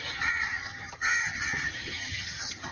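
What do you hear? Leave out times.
A bird calling outdoors in about four short, harsh caws.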